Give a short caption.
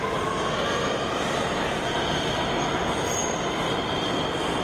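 Kawasaki R211A subway train pulling out and running through the station.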